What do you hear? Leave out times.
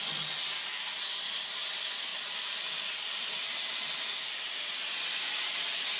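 Electric power sander running steadily.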